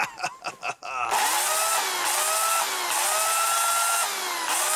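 Oregon CS1500 electric chainsaw fitted with a long bar, revved in about four spurts starting about a second in. Each time, the motor's whine sweeps up to speed over a loud, hissing chain.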